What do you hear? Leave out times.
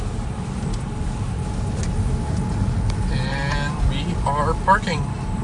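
Car cabin noise while driving: a steady low rumble of tyres and engine heard from inside the car.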